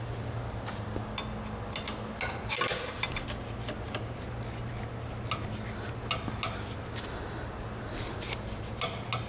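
Irregular metallic clicks and clinks of a hand tool on the drain bolt at the bottom of a Honda Super Cub's engine as the bolt is tightened, with a louder cluster of clanks about two and a half seconds in. A steady low hum runs underneath.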